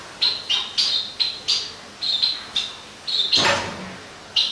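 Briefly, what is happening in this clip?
Small cage finches chirping.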